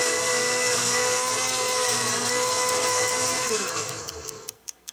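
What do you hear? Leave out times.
Electric blender running at a steady pitch.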